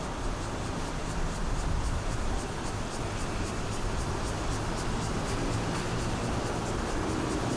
Morning on the Balcony - Morning on the Balcony (exit5, Guting Station)
I walked on the balcony and heard the voices of the view below.